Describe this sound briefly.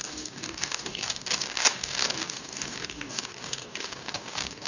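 Packaging crinkling and rustling as it is handled close by: a dense, irregular run of small crackles and clicks.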